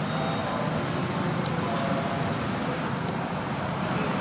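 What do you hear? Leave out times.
Steady low rumble and hum of background road traffic.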